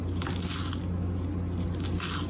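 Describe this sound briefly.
Knife cutting fresh chives on a cutting board: a series of short slicing cuts at an uneven pace, over a steady low hum.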